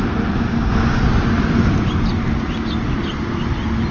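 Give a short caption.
A steady low engine hum, several even tones held throughout, over a rumbling low noise.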